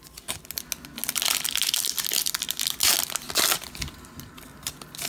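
Pokémon trading-card pack wrapper being torn open and crinkled by hand: a run of crackling and tearing with a few sharp snaps, settling into quieter rustling of cards near the end.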